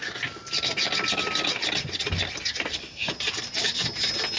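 Rapid, irregular scratchy rubbing and scraping noise, with a faint thin steady whistle near the start and a higher thin tone near the end.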